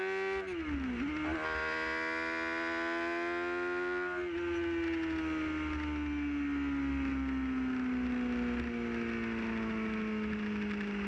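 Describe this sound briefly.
Motorcycle engine heard from on board while riding.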